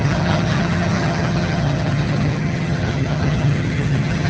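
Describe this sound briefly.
CN freight train's cars rolling past close by, a steady rumble with the clatter of wheels over the rails.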